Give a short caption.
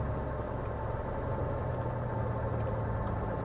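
Cessna 175 Skylark's piston engine running at low taxi power, heard from inside the cabin as a steady drone.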